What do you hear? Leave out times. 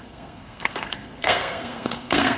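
Several sharp shots at irregular intervals.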